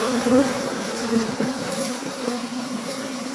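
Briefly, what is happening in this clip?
Steady buzzing hum of a large swarm of honeybees (Apis mellifera) crowding in at the front of a wooden hive box as they move in.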